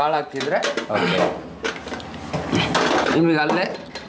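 Men talking, with a few knocks and clatter as the atta maker's cabinet lid and fittings are handled.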